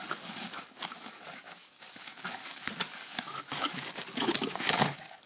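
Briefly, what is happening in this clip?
Bubble wrap crinkling and rustling against cardboard as a wrapped part is gripped and pulled out of a cardboard box.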